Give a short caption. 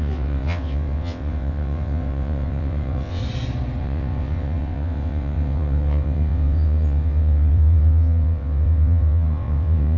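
Metra bilevel commuter train pulling out of the station.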